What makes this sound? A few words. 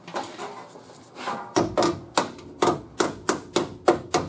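hammer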